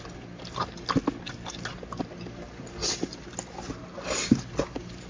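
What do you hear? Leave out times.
Close-miked eating sounds of people eating grilled chicken and rice with their hands: chewing, lip smacks, sucking of fingers and the tearing of meat.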